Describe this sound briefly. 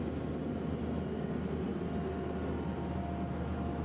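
A Dynapac tracked asphalt paver's diesel engine running with a steady deep hum.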